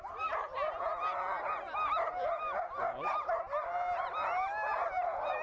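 A team of harnessed sled dogs in the start chute, many barking and yelping at once in a steady, overlapping clamour of short rising-and-falling yips. This is the noise of teams eager to be let go at the start line.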